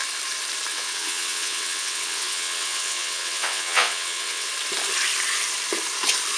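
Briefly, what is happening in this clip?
Pork tenderloin medallions sizzling in hot butter with shallot and parsley in the Cookeo multicooker's pot on its browning setting, a steady high hiss growing a little louder.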